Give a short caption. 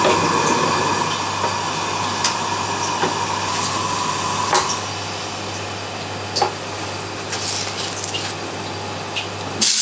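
An oiled grill pan heating, with a few light clicks and ticks over a low hum.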